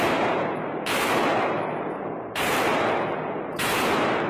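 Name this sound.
handgun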